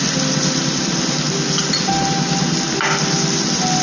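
Chopped shallots and garlic sizzling steadily in butter and oil in a hot pan, with two sharp clicks about two and three seconds in.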